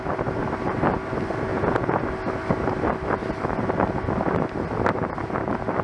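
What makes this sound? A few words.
motorboat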